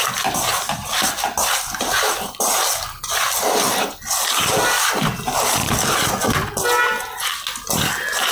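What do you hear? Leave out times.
Hands mixing pieces of pomfret fish with spice powder and salt in a stainless steel bowl: irregular wet squishing and rubbing, with now and then a knock against the steel.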